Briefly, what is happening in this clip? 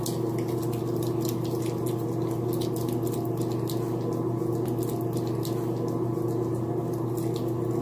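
Water dripping and splashing in a sink while wet hands work foaming face wash over the face, in scattered small splashes and squelches. A steady low hum runs underneath.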